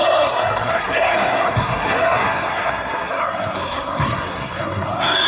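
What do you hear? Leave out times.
Indoor volleyball rally in a gymnasium: several sharp, echoing hits of the ball against hands and arms, over the shouts and chatter of players and spectators.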